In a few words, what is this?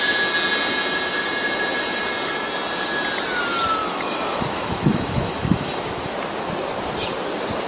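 RC airplane motor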